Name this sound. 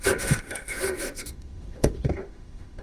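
scrubbing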